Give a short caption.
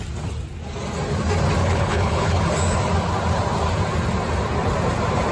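Tatra T3 trams running on street track.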